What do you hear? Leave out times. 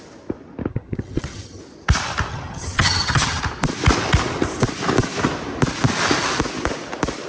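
Consumer (1.4G) aerial fireworks firing in rapid succession: many sharp bangs of launches and bursts, with crackling, fizzing hiss between them.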